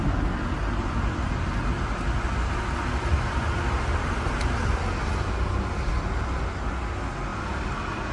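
Steady city street traffic noise, a low rumble of road vehicles.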